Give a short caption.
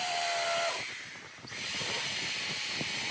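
Power sanding of old, weathered wood: an electric drill spinning an abrasive ball, and later a handheld electric motor turning a sanding disc, grind on the timber with a steady hiss and a high whine that shifts in pitch. The sound is broken by several short gaps.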